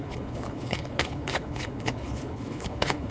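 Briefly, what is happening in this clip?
A tarot deck being shuffled by hand: a long run of quick card flicks and snaps.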